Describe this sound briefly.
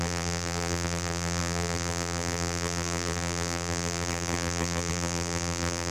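Fahr MDL combine harvester running steadily while cutting and threshing wheat: a constant engine drone with the hiss and rattle of its working machinery, growing a little louder as it comes closer.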